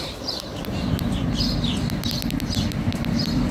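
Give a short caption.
A run of sharp, quick clicks as the rotary dial of a West Bend frying-pan temperature controller is turned by hand.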